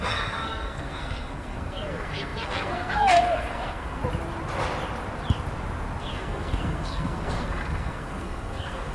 Kleine Hamburger Str., Berlin, Allemagne - Children
Children playing at a soccer field, Zoom H6, MS microphone
28 February 2019, ~15:00